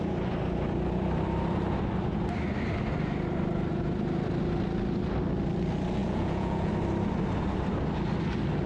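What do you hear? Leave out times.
Rental go-kart engine running hard through laps, heard from onboard the kart. The note is steady and loud, rising and falling a little with the throttle through the corners, with other karts running alongside.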